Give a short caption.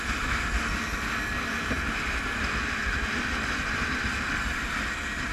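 Vintage motorcycle running at a steady road speed, with wind buffeting the microphone.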